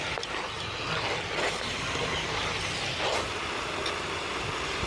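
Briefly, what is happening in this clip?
Chicken pieces frying in curry paste in a metal pot while a wooden spoon stirs them: a steady sizzle under scraping and sharp knocks of the spoon against the pot.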